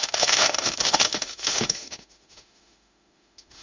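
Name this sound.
card pack wrapper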